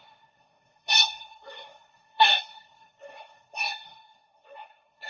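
Whooper swans giving flight calls: a series of about eight to ten calls at irregular intervals, some loud and close, others fainter.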